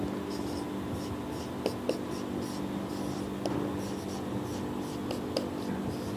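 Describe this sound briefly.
Marker pen writing on a whiteboard: a run of short, faint strokes with a few light taps, over a low steady hum.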